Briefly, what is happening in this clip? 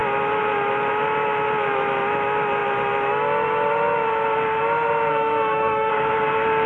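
FPV quadcopter's motors and propellers whining steadily in flight.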